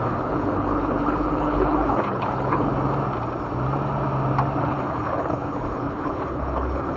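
Jeep Wrangler engine running at crawling speed on a rocky trail. Its low hum steps up and down a little in pitch, and a few sharp clicks and knocks come from rocks and the body.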